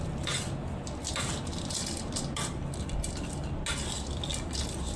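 Crisp fried tempe and anchovies being stirred and tossed in a steel wok, with irregular scrapes and clacks of the stirring tool against the pan. The mixture is being coated in a sticky spice paste.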